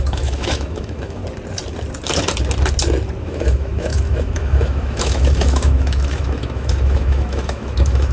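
Crunching of rolled spicy tortilla chips being bitten and chewed, in a run of irregular crisp cracks.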